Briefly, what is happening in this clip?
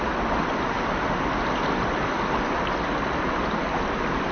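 Fast-flowing river water rushing steadily, the river running high after rain.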